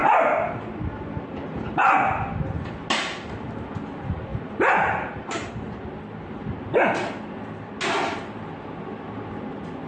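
Rottweiler puppy barking, six single barks spaced a second or two apart.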